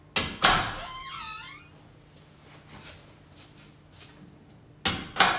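Apartment front door being handled: two sharp latch clicks about half a second in, followed by a short wavering, falling squeak. Near the end come two more sharp clicks.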